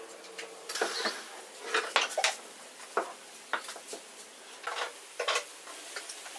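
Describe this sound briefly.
Hardwood boards knocking and clattering against each other and a wooden workbench top as they are picked up, laid out and set down: irregular sharp knocks, a few louder than the rest.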